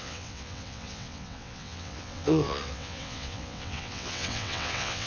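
A man's short groaning 'ooh' of disgust, falling in pitch, about two seconds in, over a steady low outdoor rumble.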